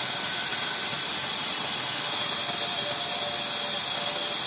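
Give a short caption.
Large workshop band saw running steadily with a high hiss while a wooden plank is fed through it and ripped lengthwise.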